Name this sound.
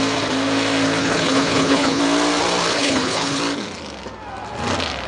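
truck engine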